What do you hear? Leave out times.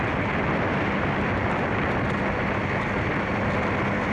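Honda CBR600 F2's inline-four engine running at a steady cruise, picked up by a camera mounted on the motorcycle, under a constant rush of wind and road noise.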